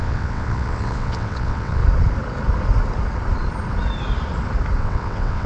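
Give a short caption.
Low, fluctuating outdoor background rumble with a few faint, short bird chirps.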